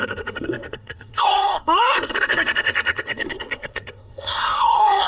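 High-pitched, sped-up-sounding laughter in a rapid run of pulses, broken by a falling squeal that settles on a held note about one and a half seconds in and again near the end.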